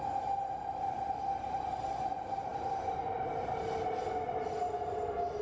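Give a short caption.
Wagonmash 81-series metro train heard from inside the car while running: a steady rumble under a whine of several tones.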